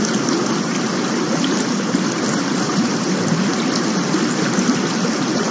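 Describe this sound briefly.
Steady rainfall: an even hiss of water with many small ticks of falling drops.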